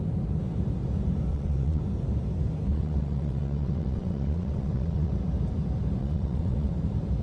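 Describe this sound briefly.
Airliner taking off, heard from inside the cabin: the engines at takeoff power and the wheels rumbling on the runway make a loud, steady rumble.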